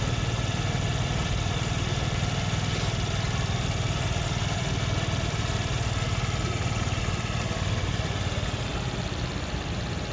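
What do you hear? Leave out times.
2022 Honda Metropolitan 49 cc scooter's single-cylinder four-stroke engine idling steadily through its exhaust.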